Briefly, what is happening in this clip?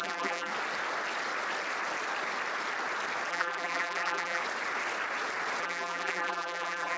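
An audience applauding loudly and steadily, a dense wash of many hands clapping.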